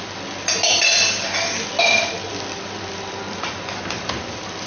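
Metal spoon clinking and scraping on a dosa pan while oil is rubbed over the top of a frying aloo paratha, with a few sharp clinks about a second in and again at two seconds.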